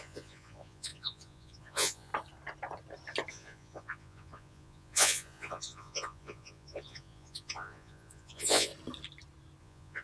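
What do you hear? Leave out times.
Close-miked chewing and wet mouth sounds of eating king crab meat coated in a creamy sauce: irregular smacks and clicks.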